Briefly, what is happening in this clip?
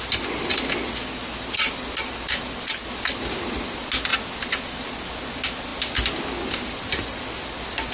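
Hex key turning in the screws of an UltiMAK rail on an AK, giving irregular light metal clicks and ticks as it is worked and reset.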